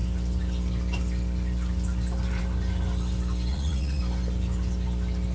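Steady low electrical hum from the motorized tombstone peeper prop, with faint irregular clicks and ticks from its mechanism and a brief faint high whine about four seconds in.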